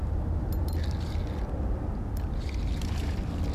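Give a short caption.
Kayak paddling.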